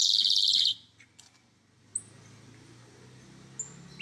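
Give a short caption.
Male yellow-hooded blackbird singing.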